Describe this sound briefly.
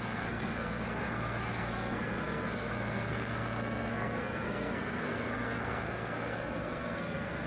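Steady low mechanical hum.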